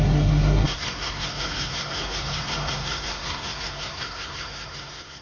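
Bench grinder running, with a steel nut on a hex-head screw ground against its wheel to a slight cone: a steady motor hum under a gritty grinding hiss that pulses in a fine rhythm. The sound fades a little and cuts off shortly before the end.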